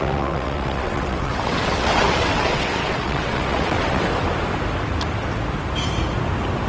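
Gentle sea waves washing onto a beach: a steady rushing that swells a little about one and a half seconds in.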